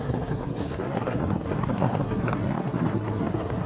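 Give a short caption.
Steady rumbling wind noise on the microphone.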